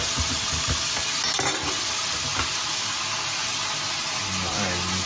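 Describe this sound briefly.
A few sharp knocks and clicks of knife and hands working on a hen carcass.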